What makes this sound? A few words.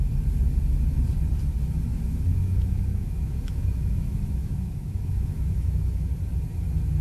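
rumble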